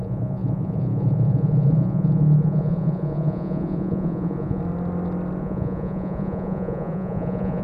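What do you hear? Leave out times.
Car engine heard from inside the cabin during a track session, holding a steady note through a long corner.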